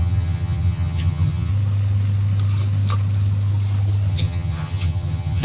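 Aubergine curry simmering and sizzling in a frying pan, a steady hiss over a low hum, with a few faint ticks and one sharp knock near the end.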